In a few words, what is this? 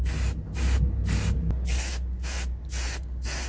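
spray can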